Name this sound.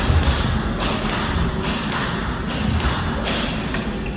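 table tennis ball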